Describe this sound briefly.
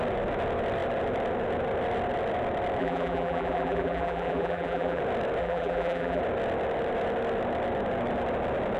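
Interior noise of an MCW Metrobus Mk2 double-decker on the move: its diesel engine and drivetrain run loudly and steadily, with a whine whose pitch shifts slightly as the bus drives.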